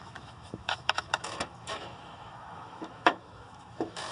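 Scattered light metallic clicks and clinks as the thermostat housing bolts and a socket on an extension are handled, with one louder click about three seconds in and a brief rustle near the end.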